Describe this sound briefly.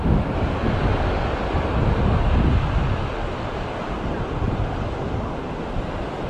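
Small sea waves washing and breaking on a sandy shore, a steady rushing surf, with wind buffeting the microphone in uneven low rumbles.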